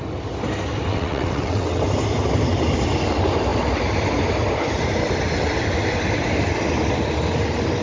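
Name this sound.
train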